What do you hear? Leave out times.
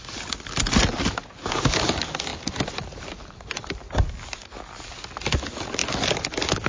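Close rustling and crinkling right against the phone's microphone, with irregular knocks and scrapes as it is handled.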